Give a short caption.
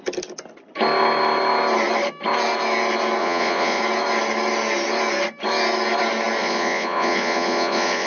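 WEN benchtop drill press motor running while a Forstner bit bores into stacked plywood, in two steady stretches.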